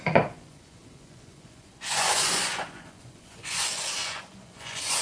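Wooden marble-run blocks: a single wooden knock as a ramp piece is set down on a wooden pillar, followed by three short hissing swishes, each under a second and about a second and a half apart.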